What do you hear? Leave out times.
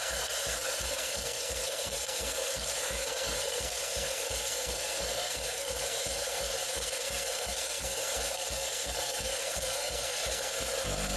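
Philips LatteGo 5400-series espresso machine frothing milk through its LatteGo carafe. The pump beats in a rapid, even pulse under a steady hiss of steam and air through the milk, starting abruptly.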